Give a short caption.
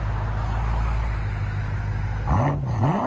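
BMW M6's 4.4 L twin-turbo V8 running through a muffler-delete exhaust (mufflers replaced with straight pipe, resonators and X-pipe kept, quad tips), a steady deep drone.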